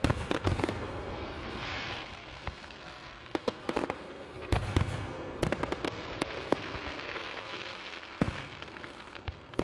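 Aerial fireworks show: shells bursting in quick succession with many sharp bangs, and a hissing crackle filling the gaps between them. The bangs thin out and the sound dies down near the end.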